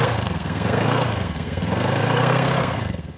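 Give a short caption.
An engine revving up and back down several times.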